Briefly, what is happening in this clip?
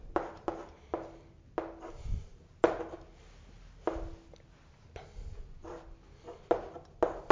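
Writing by hand: a run of short, irregular scratching strokes.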